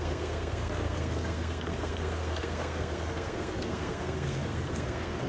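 Rain falling: a faint, even hiss with scattered individual drops ticking.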